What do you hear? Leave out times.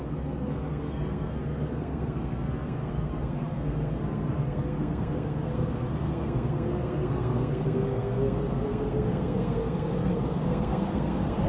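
Odakyu 1000-series electric train hauling the Kuya 31 track-inspection car pulling out of an underground station: the traction motors' whine rises steadily in pitch as it accelerates.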